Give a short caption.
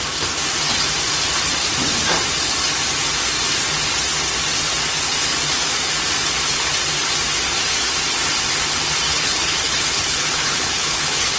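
Thin marinated pork slices sizzling steadily in a little oil in a frying pan.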